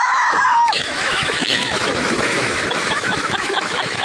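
A woman gives a high shriek lasting about a second, then water splashes and churns as she falls off a stand-up paddleboard into the lake.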